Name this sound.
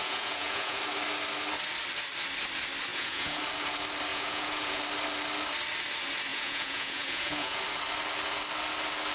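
coffee grinder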